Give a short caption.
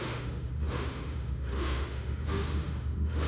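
A man's forceful breathing while swinging a kettlebell.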